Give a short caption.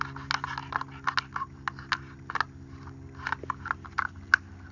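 Knife blade cutting and sawing into a thin plastic soda bottle: irregular crackling, crinkling and scraping of the plastic with sharp clicks and snaps. A steady low hum runs underneath.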